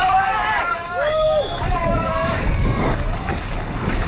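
People shouting over wind rushing across a helmet-camera microphone as a downhill mountain bike speeds down a dirt trail. The shouts stop about three seconds in, leaving only the wind and trail noise.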